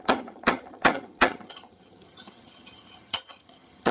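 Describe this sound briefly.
Claw hammer striking aluminum tubing clamped in a steel bench vise, bending it over.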